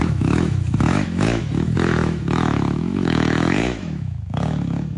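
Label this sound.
motorcycle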